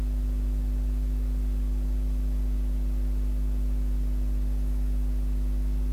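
A steady, unchanging low hum, with no clear strokes or scrapes standing out above it.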